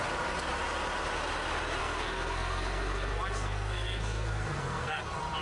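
A large engine running steadily with a deep rumble, faint voices mixed in. It eases off a little before 5 s and cuts off abruptly just before the end.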